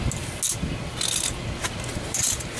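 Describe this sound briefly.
Metal clinks and rattles from a 1974 Ford F100's rear drum-brake parts being handled and worked loose.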